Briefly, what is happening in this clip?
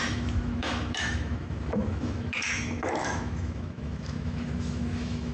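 Steady low mechanical hum.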